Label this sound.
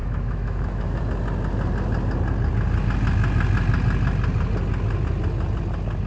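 diesel engine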